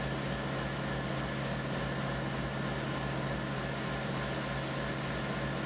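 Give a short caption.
EMD F59PHI diesel locomotive standing with its engine running, a steady low drone with a regular throb beneath it.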